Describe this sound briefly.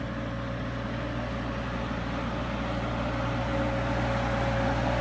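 KIOTI CS2610 compact tractor's diesel engine running steadily while it drives a turbine air-blast sprayer, a continuous engine hum under the rush of the sprayer fan.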